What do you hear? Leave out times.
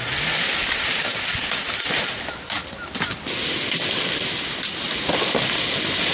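Dry sugarcane leaves rustling and crackling as a machete works through the cane.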